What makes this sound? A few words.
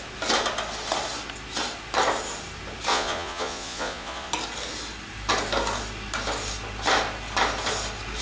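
stirring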